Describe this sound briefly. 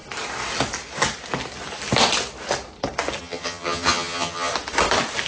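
Scissors cutting open a cardboard box along its packing tape, with irregular snips, crackles and rustling of the cardboard.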